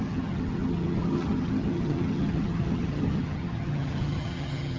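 Kawasaki KZ650's air-cooled inline-four engine running steadily at idle, its note settling lower about four seconds in.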